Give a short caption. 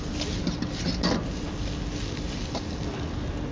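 Chow mein noodles and vegetables sizzling in a wok while a metal spatula stirs and tosses them, with a few sharp clanks of metal on the wok, over a steady low burner rumble.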